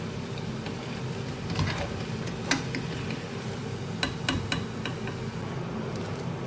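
Wire mesh skimmer clicking against a metal saucepan as fried fish cutlets are scooped out of hot oil. There are a few sharp taps, bunched together about halfway through, over a low steady hiss of frying oil.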